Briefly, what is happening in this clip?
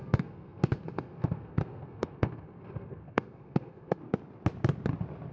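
Fireworks display: aerial shells bursting in quick succession, many sharp bangs over a continuous low rumble.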